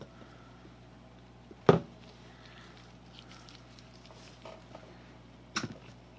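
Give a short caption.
Two sharp knocks from handling a steel ball screw and ball nut on a workbench.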